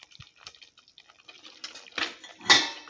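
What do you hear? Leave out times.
Perforated steel ladle clicking and scraping against a clay pot while stirring boiled cowpeas into thick ground masala.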